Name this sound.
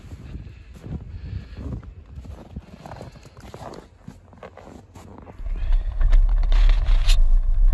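footsteps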